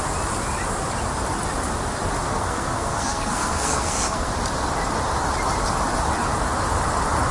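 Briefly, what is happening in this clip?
Steady low rumble of distant road traffic.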